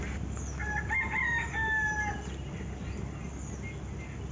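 A rooster crowing once: one drawn-out call of about a second and a half, starting about a second in, rising and then held with a slight fall at the end.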